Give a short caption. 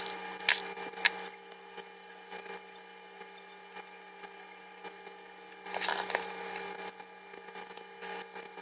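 Sharp clicks and taps from a drawing pen and plastic ruler on a notebook page, over a steady hum.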